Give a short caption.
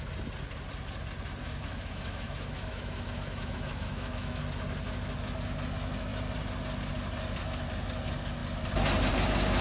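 Wheat thresher running steadily, a constant low mechanical drone.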